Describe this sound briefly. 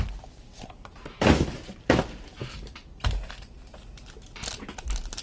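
Plastic shrink wrap being torn off and crinkled while a box of trading card packs is opened, with the cardboard boxes and cards handled. It is a steady run of irregular rustles, tearing sounds and light sharp taps.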